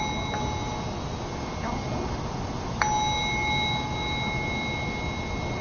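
Meditation bell struck twice. A light strike comes just at the start and a stronger one about three seconds in, each ringing on in several clear tones. It marks the end of the sitting.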